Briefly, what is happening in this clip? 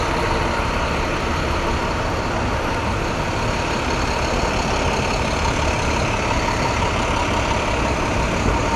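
City street traffic.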